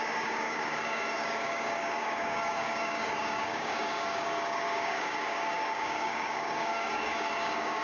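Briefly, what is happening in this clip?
Bissell Pet Pro upright carpet washer running steadily with a constant motor whine.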